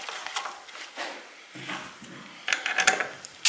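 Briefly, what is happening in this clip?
Metal tools scraping, clicking and tapping against a carburetor as its fuel inlet and throat are probed and cleaned with a thin metal rod.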